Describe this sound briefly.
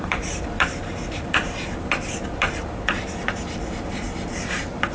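Chalk writing on a blackboard: faint, irregular taps and short strokes of chalk as letters are written.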